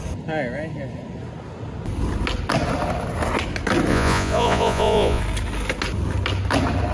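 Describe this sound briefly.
Skateboard on a concrete ledge and asphalt during repeated trick attempts: many sharp clacks of the board popping, landing and striking the ledge, with the wheels rolling on rough asphalt in between.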